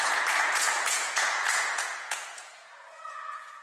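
A small group applauding, the clapping dying away about two and a half seconds in.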